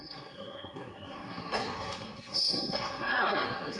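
Badminton play: court shoes squeaking on the floor in short high chirps, with two sharp hits a little under a second apart near the middle, the second one the loudest.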